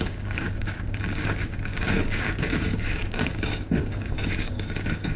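Knife and fork cutting through a crisp, pan-toasted quesadilla tortilla: a dense run of small crunches and crackles, with one louder knock about three and a half seconds in.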